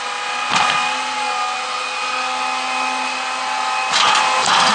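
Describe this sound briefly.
Flatbed tow truck running with a steady hum, broken by sharp knocks.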